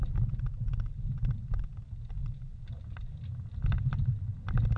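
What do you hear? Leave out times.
A vehicle driving over a rough dirt and rock trail, heard from inside the cab: a steady low rumble of engine and tyres, broken by frequent short knocks and rattles as it goes over bumps.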